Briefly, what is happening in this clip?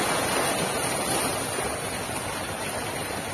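Small sea waves washing and breaking over shoreline rocks.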